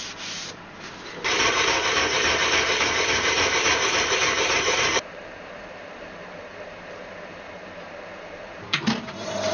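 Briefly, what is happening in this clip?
A quick run of workshop sounds. First a paper towel rubs over a resin-and-burl blank in a few short strokes.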